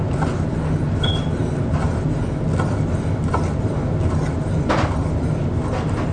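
A chef's knife chopping a roasted jalapeño on a wooden cutting board: faint, irregular knocks of the blade against the wood, the strongest about five seconds in, over a low steady hum.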